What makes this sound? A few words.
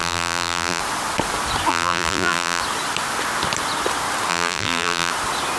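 football kick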